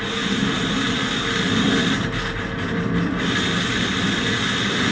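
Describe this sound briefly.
The servo motor and gear train of an aircraft master compass indicator whirring as they drive the compass card back and forth. The card keeps hunting because the rate-generator damping is switched off.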